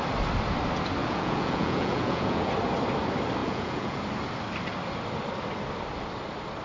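Airbus A330-243's Rolls-Royce Trent 700 turbofans at climb power: a broad, steady jet rumble that fades gradually as the airliner climbs away.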